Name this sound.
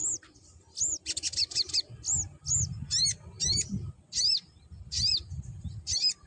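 sunbird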